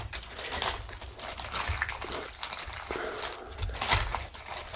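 A plastic mailer bag being torn open by hand: irregular crinkling and ripping of the plastic.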